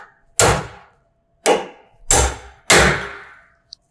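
A hammer striking a freshly hardened and tempered steel chisel that is driven into a piece of 1/8-inch mild steel held in a bench vise. There are four metallic blows in about two and a half seconds, each ringing briefly, the last two loudest.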